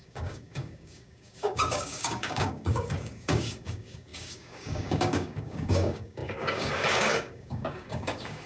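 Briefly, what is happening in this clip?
Handling noises from strips of tape being peeled and pressed onto a microwave's sheet-metal trim flashing: irregular rustling and scratching with light taps and knocks on the metal casing.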